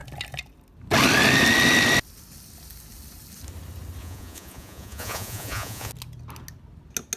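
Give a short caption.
Food frying in hot oil in a wok, sizzling and bubbling as sliced garlic and beaten egg go into the oil, with a metal ladle clinking and scraping against the wok as rice is stirred.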